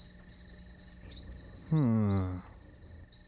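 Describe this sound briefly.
Crickets chirping steadily in a high, pulsing drone, as night ambience.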